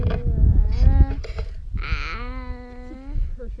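A toddler's wordless voice close to the microphone: babbling sounds, then a drawn-out high squeal about halfway through. Wind rumbles on the microphone in the first second.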